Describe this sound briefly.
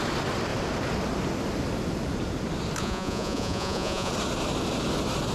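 Surf breaking and washing in over the shallows, a steady rushing that swells a few times as waves come in, with wind buffeting the microphone.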